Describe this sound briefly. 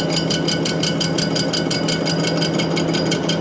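Metal lathe running with a steady motor hum while a carbide cutting insert takes an interrupted cut.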